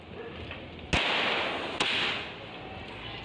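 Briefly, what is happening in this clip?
Fireworks going off in the sky.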